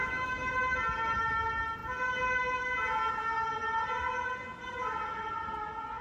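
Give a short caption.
Two-tone emergency-vehicle siren of the French 'pin-pon' kind, sounding two notes in turn over and over.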